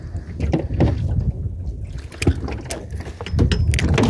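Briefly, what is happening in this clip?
Water lapping against the side of a drifting aluminium boat, under a steady low rumble, with scattered knocks and clicks on the hull.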